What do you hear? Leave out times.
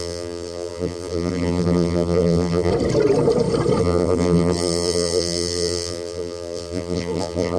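Scuba diver breathing through a regulator underwater.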